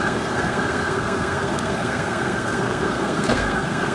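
Propane burner running steadily under a large outdoor boil pot, with the seasoned water at a boil, a continuous even rushing noise. A brief faint click about three and a half seconds in.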